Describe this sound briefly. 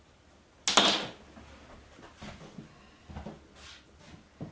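Handling noises.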